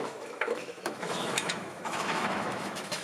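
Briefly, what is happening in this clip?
Foosball play on a Bonzini table.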